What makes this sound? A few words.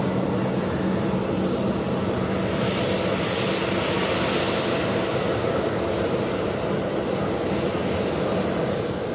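jet airliner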